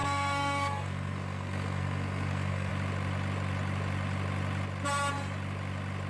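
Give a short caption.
A large truck's engine running steadily.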